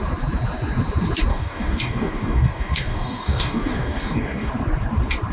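Light handling sounds as a saw blade is turned by hand against a dial indicator: a few scattered sharp ticks and low rumble, over a faint steady high whine that stops about three and a half seconds in.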